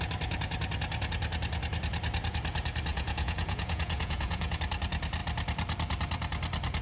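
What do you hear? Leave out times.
A farm stock pulling tractor's diesel engine runs loud and steady, with a fast, even firing rattle.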